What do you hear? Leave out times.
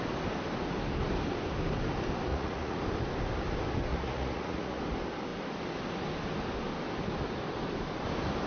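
Ocean surf washing on a beach, a steady rushing noise, with wind buffeting the microphone.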